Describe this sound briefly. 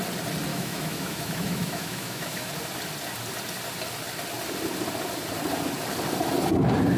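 Heavy rain pouring steadily onto pavement, with thunder.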